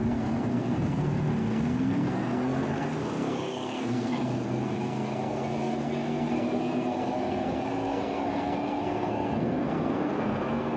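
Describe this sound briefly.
Two classic muscle-car V8s, one of them an Oldsmobile 442, racing side by side at full throttle down a drag strip. Their pitch climbs and drops back at each gear change.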